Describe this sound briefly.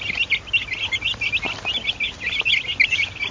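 A brood of chicks peeping rapidly and without a break, with a hen's low clucks now and then.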